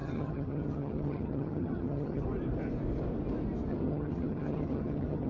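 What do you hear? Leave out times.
Vintage R1-9 subway train running from a station into the tunnel: a loud, steady rumble of wheels on rail and the running gear, echoing in the tunnel.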